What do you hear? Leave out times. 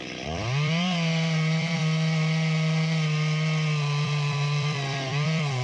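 Two-stroke chainsaw on an Alaskan-style mill running at full throttle while ripping lengthwise through a log.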